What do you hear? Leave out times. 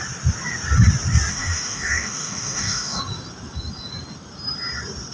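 Outdoor ambience.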